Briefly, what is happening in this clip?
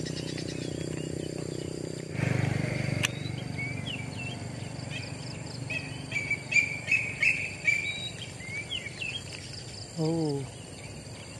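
A motor vehicle passing on the nearby road.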